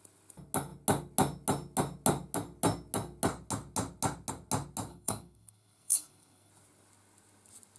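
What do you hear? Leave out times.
Hammer tapping a pin punch to drive a pin into a vise's movable jaw.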